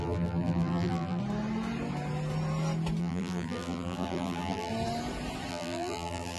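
Car engine accelerating hard, heard from inside the car: its pitch climbs steadily, dips about two and a half seconds in, then climbs again faster.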